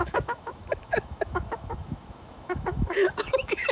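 A white hen clucking in a quick run of short notes, several a second, growing louder and busier about three seconds in.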